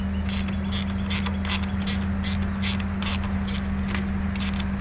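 Ratchet wrench clicking as it is swung back and forth to loosen a bolt on a small engine's air cleaner housing and carburetor, about two to three clicks a second, over a steady low hum.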